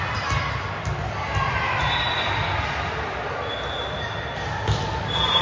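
Indoor court sounds during volleyball play: sneakers squeaking on the gym floor several times, a few sharp ball hits, the clearest about five seconds in, and a steady murmur of players' and spectators' voices in the hall.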